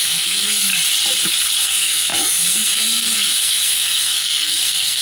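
Turmeric-and-salt-coated fish pieces sizzling steadily as they fry in refined white oil in a black iron frying pan. A few short scrapes and knocks come from a metal spatula turning the pieces.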